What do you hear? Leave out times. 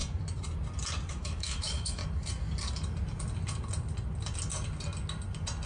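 Small metal clicks and ticks as machine bolts and their spacers are threaded by hand into a steel gate lock.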